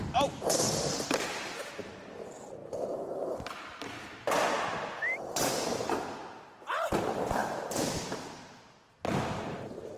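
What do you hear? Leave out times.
Skateboard wheels rolling over wooden ramps and concrete, broken by many sharp clacks and thuds as the board pops and lands, and a truck grinding along a ledge, with a few short high squeaks.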